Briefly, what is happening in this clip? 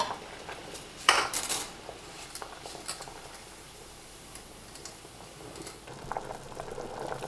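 Metal cookware sounds over a low steady hiss.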